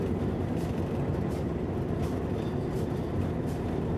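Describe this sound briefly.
Locomotive cab during a run along the track: a steady rumble of the moving engine and wheels on the rails.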